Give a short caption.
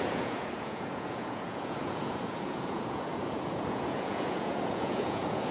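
Ocean surf breaking on a beach.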